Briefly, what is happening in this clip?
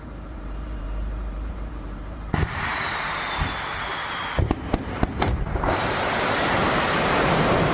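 Steady low rumble with a few faint knocks.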